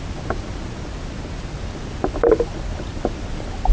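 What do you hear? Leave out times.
Particle groundbait (corn, hemp and wheat grains) landing in a lake, heard underwater through a camera's housing.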